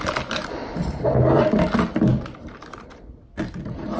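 Small metal screws and T-nuts clicking and rattling inside a crinkling plastic bag as hands rummage through it, with a few louder handling knocks between one and two and a half seconds in.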